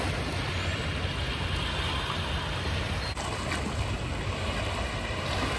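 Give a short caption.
Small lake waves lapping on a pebble shore, with a steady low rumble of wind on the microphone.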